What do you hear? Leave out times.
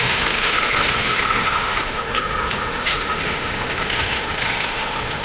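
HO scale model diesel locomotive running along the track.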